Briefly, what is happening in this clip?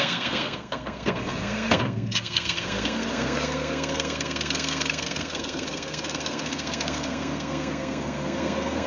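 Caterpillar 287 compact track loader's turbocharged diesel engine running.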